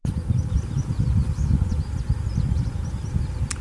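Outdoor evening ambience: a low, uneven rumble with faint, high bird chirps repeating through the first three seconds. A single sharp click sounds near the end.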